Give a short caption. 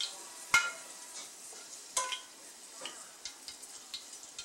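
Sweet basil leaves frying in hot oil in a skillet, a steady sizzle, broken by sharp clicks and clatters of metal tongs and a splatter screen against the pan and plate.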